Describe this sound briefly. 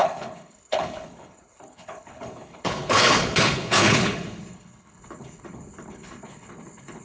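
A few sharp knocks.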